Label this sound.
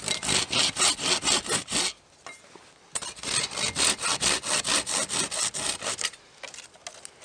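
hand saw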